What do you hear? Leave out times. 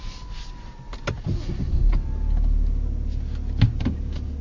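Inside the cabin of a BMW 750d.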